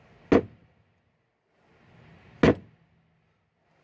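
Two sharp knocks about two seconds apart, each after a faint rustle, as heavy leather-tooling mauls and metal tools are handled at a workbench.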